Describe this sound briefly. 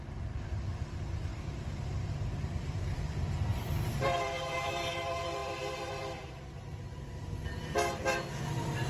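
Freight train's diesel locomotives approaching and passing.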